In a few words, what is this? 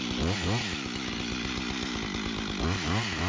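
chainsaw winch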